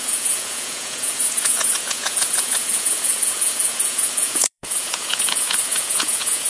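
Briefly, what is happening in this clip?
Irregular wet clicks and crunches from a Eurasian beaver chewing water plants, over steady, fast-pulsing high chirping of insects.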